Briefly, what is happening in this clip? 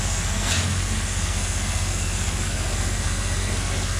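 Cummins QSK60 V16 diesel engine of a Hitachi EX3600 mining excavator running steadily, heard from inside its machinery house as a loud low hum under a rushing noise.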